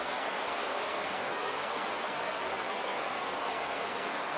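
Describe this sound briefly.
Heavy rain pouring steadily onto a flooded street, an even, unbroken hiss.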